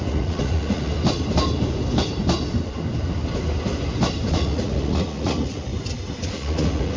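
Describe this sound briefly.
A JR West 281/271-series Haruka limited express electric train rolling slowly into the platform over the station points. A steady low rumble swells as it draws close.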